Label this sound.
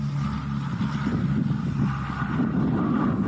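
turboprop airliner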